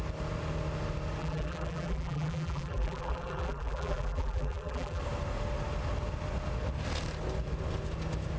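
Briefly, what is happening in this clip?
Mk1 Mazda MX-5's four-cylinder engine running under load at track pace, its note climbing and dropping as it is driven through gears and corners, over steady wind and road noise.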